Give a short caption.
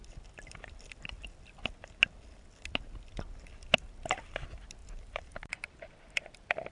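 Underwater sound on a shallow coral reef, picked up by a submerged camera: irregular sharp clicks and crackles, a few of them louder, over a faint low rush of water.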